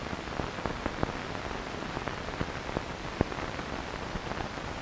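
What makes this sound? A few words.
static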